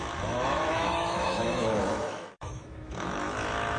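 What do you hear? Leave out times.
The 'uuuugghhh' snoring meme sound, a long drawn-out voice whose pitch wavers, over a steady drilling noise.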